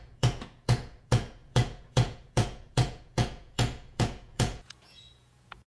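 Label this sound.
hammer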